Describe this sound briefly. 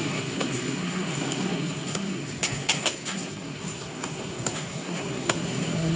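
Screwdriver clicking against the sheet-metal chassis of an NEC Mate all-in-one PC as screws are driven around the fan housing.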